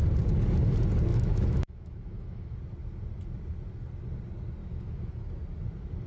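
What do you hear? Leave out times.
Road noise of a moving car.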